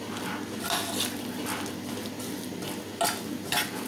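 A metal fork stirring and scraping a thick mix of crushed almonds and honeyed prunes and apricots in a stainless-steel pot, with three sharp clinks of the fork against the pot's side.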